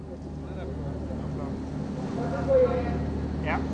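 Indistinct voices of people talking in a crowded room, over a steady low hum. A voice comes in clearly near the end.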